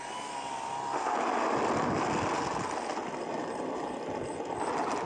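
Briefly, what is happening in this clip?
Electric RC plane's ECO 2820 brushless motor and 13x6.5 propeller whining, the pitch wavering up and down with the throttle.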